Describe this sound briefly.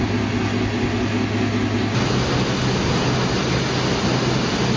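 Diesel engine of a canal push boat running steadily, heard on board as a low hum.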